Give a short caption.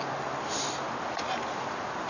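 Chopsticks clicking and scraping against a metal mess tin while eating, a scattering of light clicks and a few short scrapes over a faint steady hiss.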